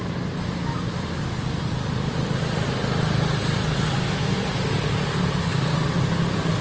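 Steady low engine hum of nearby motor traffic, growing a little louder about three seconds in.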